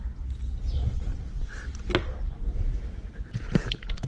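Low, steady wind rumble on the microphone, with a few sharp clicks from a metal spatula and a plastic mustard bottle being handled: one about two seconds in and two close together near the end.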